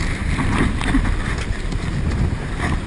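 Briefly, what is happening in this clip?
Open-water boat ambience: wind buffeting the microphone and water washing along the hull, with a few sharp knocks.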